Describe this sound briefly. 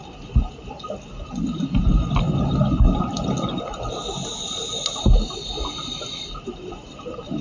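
Scuba regulator breathing underwater, played at double speed.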